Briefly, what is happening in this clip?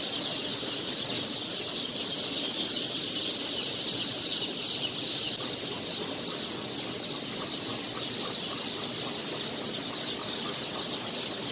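A large flock of young Australorp and Rhode Island Red chicks peeping, a dense, continuous, high-pitched chorus of overlapping chirps.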